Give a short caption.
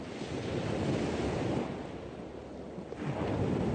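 Soft whooshing ambient noise with no pitch, swelling and fading in three slow surges, like a wind or surf sound bed.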